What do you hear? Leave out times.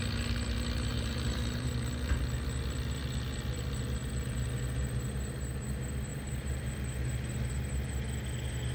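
Komatsu bulldozer's diesel engine running while pushing sand.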